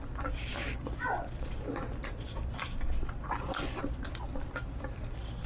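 Close-up chewing of a mouthful of fried chicken, with scattered short, sharp mouth clicks.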